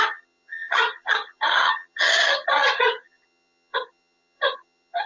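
A woman laughing hard: a quick string of laughs, then longer breathy peals, tailing off into two short gasping laughs near the end.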